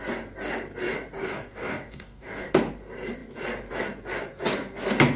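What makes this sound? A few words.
cake pan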